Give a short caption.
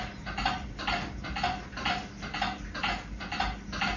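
Casablanca ceiling fan running.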